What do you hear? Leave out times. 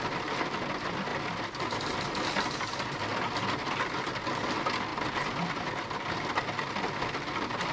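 Steady rain falling: a soft, even hiss with faint scattered drop ticks.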